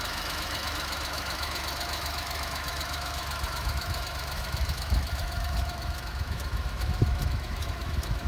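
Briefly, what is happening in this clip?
The small 657 cc three-cylinder F6A engine of a 1991 Suzuki Carry kei truck idling steadily.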